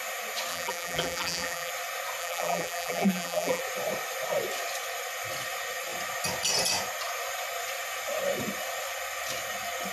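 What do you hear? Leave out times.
Hand dish-washing at a kitchen sink: plates and cutlery clink and clatter in short bursts, several times, over a steady hiss of running water.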